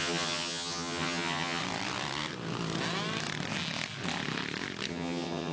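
Motocross dirt bike engines revving hard, their pitch rising and falling quickly as riders work the throttle through the track. The sound changes abruptly about two seconds in.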